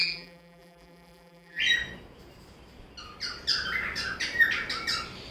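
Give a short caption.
Pet lovebirds chirping in bursts of quick, high calls.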